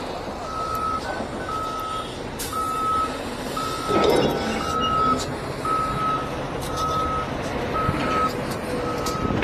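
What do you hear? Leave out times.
Backup alarm of a Caterpillar wheel loader beeping as it reverses.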